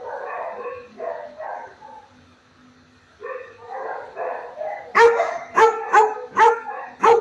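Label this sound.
dog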